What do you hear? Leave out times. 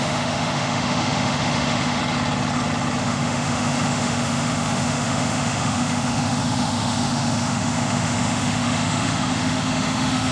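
Small crawler-type combine harvester running steadily as it harvests rice: a steady engine hum over dense, unchanging mechanical noise.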